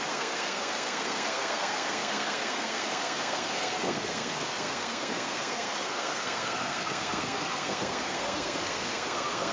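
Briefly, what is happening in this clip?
Steady rush of moving water from a river rapids ride's flowing channel and waterfall.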